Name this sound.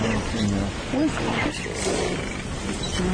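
lion and buffalo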